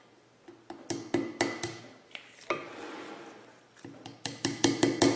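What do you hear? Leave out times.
Hammer tapping a punch to drive a rubber grease seal into the hub of a front brake rotor, each tap ringing in the metal.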